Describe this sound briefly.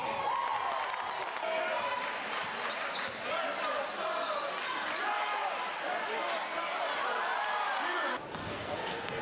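Live basketball game sound in a gym: a ball bouncing, short rising-and-falling sneaker squeaks on the hardwood, and spectators talking and calling out, all echoing in the hall. The sound changes abruptly a few times where the footage cuts between games.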